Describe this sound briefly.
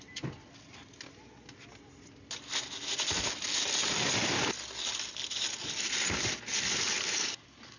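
Groceries being loaded into a car's cargo area.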